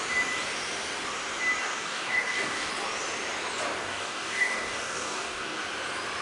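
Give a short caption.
Several Tamiya Challenge GT radio-controlled electric touring cars racing together. Their motors make a continuous whine whose pitch keeps rising and falling as the cars accelerate and brake through the corners.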